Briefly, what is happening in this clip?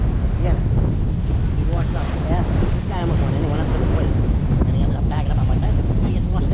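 Strong wind buffeting the microphone over the steady noise of heavy storm surf breaking on rocks, with faint voices talking now and then.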